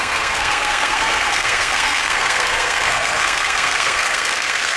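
Crowd applause, a steady dense clapping that fades out at the end.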